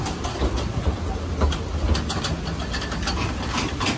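Small Oigawa Railway Ikawa Line train rolling slowly into the station. A low rumble runs under many sharp, irregular clicks and clanks from the wheels and running gear.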